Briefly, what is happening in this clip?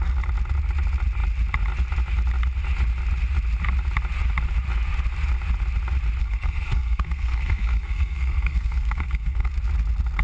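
Mango velomobile rolling along: a steady low rumble of wheels and wind through its shell, with frequent small rattles and clicks.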